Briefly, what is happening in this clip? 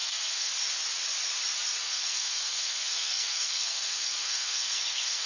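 Insect ambience.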